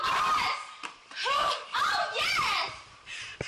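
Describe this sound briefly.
Young women laughing and shrieking in bursts.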